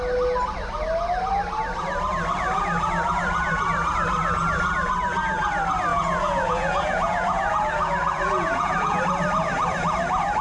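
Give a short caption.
Several fire-vehicle sirens wailing at once, their rising and falling tones overlapping out of step, over a steady low hum.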